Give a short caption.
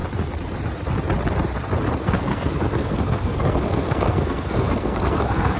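Wind rushing and buffeting over the microphone of a motorcycle-mounted camera at about 75 km/h, with the motorcycle's running and road noise beneath it, steady throughout.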